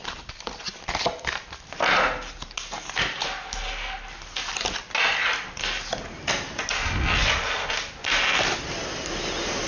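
Tarot cards being shuffled and laid on a table: a series of soft, short rustles and light taps of card stock.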